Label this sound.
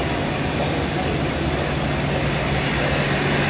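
bus engine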